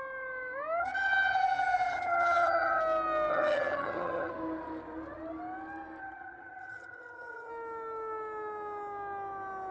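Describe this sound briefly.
Fire engine siren passing close.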